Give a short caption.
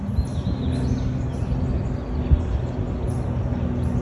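Outdoor trail ambience picked up on a phone microphone while walking: a steady low rumble of wind and handling noise.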